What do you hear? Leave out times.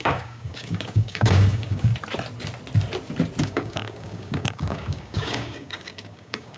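Camera being handled and set down on a hardwood floor.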